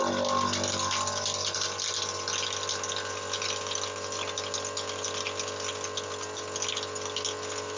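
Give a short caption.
Homemade single-point fly cutter in a CNC mill spindle taking a 2.5-inch-wide facing pass at 3000 RPM and 25 inches per minute feed.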